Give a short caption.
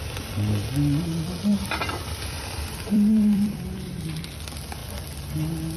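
Vegetable kebabs and steak sizzling on the grate of a charcoal tabletop grill, a steady sizzle throughout.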